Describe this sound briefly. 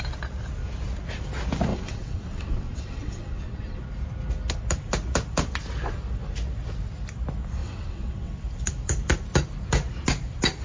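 Farrier's driving hammer striking horseshoe nails into a horse's hoof.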